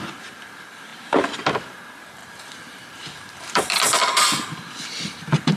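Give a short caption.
Split firewood being handled out of a plastic storage tote: intermittent wooden knocks and clatter with rustling, several sharp single knocks between longer stretches of handling.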